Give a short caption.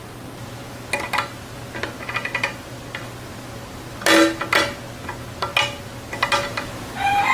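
Sharp clicks and knocks of a mini-USB plug being worked out of an Arduino Nano board on a glass tabletop.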